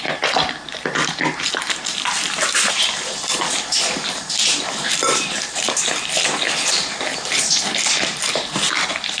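Doberman eating soft cake out of a glass cake stand: irregular wet chewing, licking and lip-smacking, with small clicks of teeth and tongue on the glass and one sharper click about four and a half seconds in.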